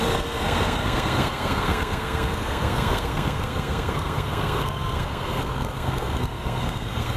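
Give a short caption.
Motorcycle engine heard from the rider's helmet camera under a steady rush of wind.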